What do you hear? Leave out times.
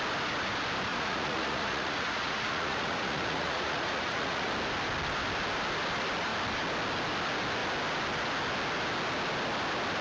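Steady, loud rush of wind over a camera mounted on the tailplane of an Evektor Eurostar light aircraft in flight, with the engine and propeller drone mixed into the wind noise.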